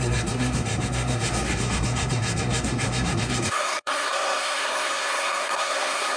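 Gloved hands rubbing and crumbling moulding sand into a wooden casting flask over the pattern: a fast, even, scratchy rubbing for about four seconds. It then cuts abruptly to a steadier background noise with a faint hum.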